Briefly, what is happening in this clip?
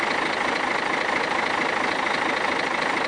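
Truck diesel engine running steadily at idle.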